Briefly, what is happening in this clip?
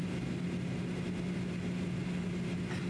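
Steady cabin drone inside a Boeing 737-800 in flight: the even hum of its CFM56 jet engines and rushing airflow, with a strong steady low tone running through it.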